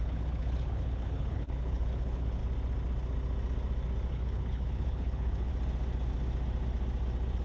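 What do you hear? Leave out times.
Caterpillar C13 diesel engine of a Kenworth T800 truck idling steadily.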